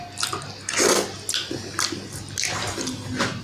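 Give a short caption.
Close-up eating sounds: wet chewing and lip-smacking clicks while pakhala, rice soaked in water, is eaten by hand.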